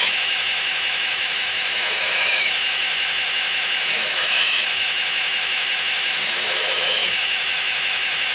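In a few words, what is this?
belt grinder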